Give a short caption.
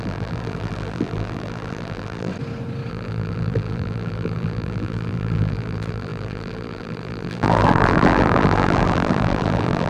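Road traffic noise.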